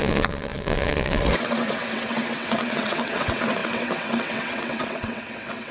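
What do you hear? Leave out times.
Electric meat grinder running with a steady motor hum while it grinds rubber bouncy balls into crumbs, starting abruptly.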